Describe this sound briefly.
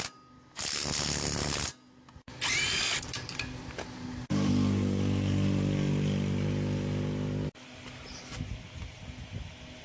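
Workshop power tool run in three or four short, loud bursts.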